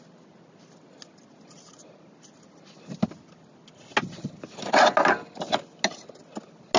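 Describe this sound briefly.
Thin laser-cut plywood parts clicking and tapping against each other and the tabletop as they are handled and fitted, a few scattered knocks at a time.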